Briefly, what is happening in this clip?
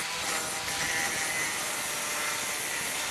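Handheld electric angle grinder grinding rust off scrap steel to bare metal in repeated passes, preparing the spots that will be welded.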